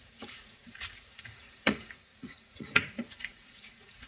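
A wooden spoon stirring ground turkey and vegetables in a stainless steel skillet, scraping and knocking against the pan, loudest about two seconds in and near three seconds, over a faint sizzle from the pan on reduced heat.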